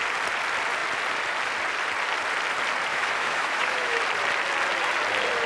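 A large audience applauding steadily: a dense, even wash of many hands clapping.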